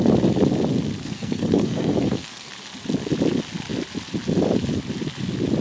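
Splash pad water jets spraying and splashing onto wet concrete: a rushing water noise that drops away about two and a half seconds in, then comes back in uneven surges.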